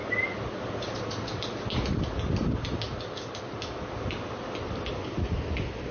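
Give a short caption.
Kittens playing on a hard floor: scattered light clicks and a few dull thumps over a steady low rumble.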